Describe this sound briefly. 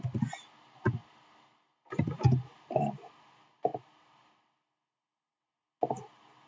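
Scattered computer keyboard taps and mouse clicks, about ten short separate clicks with pauses between them.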